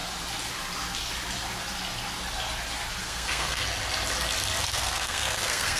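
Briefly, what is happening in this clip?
Water running from a two-handle mixer faucet into a sink, splashing over a hand held under the stream.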